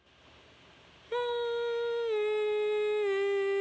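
A woman humming a slow descending phrase of about four held notes into a microphone, starting about a second in, the last notes with a slight vibrato.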